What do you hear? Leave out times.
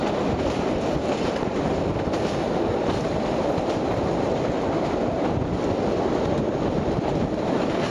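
Vintage Lo-V subway car running along elevated track: a steady rumble with the wheels clattering on the rails, heard from an open car window as the train comes into a station.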